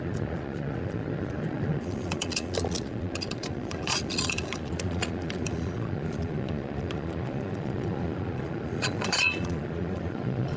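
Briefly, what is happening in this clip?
Scattered sharp clicks and clinks of metal parts and a screwdriver as the electric saw's metal handle and motor housing are worked on and screwed back together.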